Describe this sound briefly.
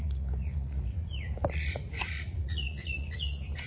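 Small birds chirping over and over, with short high calls scattered throughout, above a steady low rumble.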